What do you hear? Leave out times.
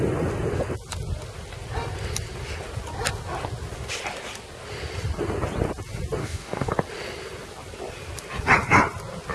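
Tajik native shepherd dogs giving scattered barks and yelps.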